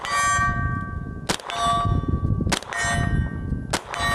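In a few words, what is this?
gunshot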